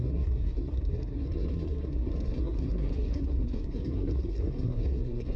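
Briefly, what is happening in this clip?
Steady wind rush and low rumble on a handlebar-mounted camera's microphone while a road bicycle rolls along rough asphalt, with tyre and road noise underneath and a few faint clicks.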